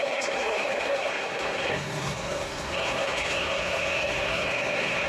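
Toy train set's locomotive running around its track: a steady motor whir with the wheels rattling on the rails, dipping briefly in loudness about halfway through.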